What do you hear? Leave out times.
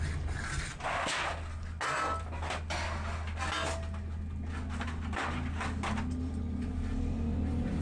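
Sheet-steel panels clanking and rattling as they are handled.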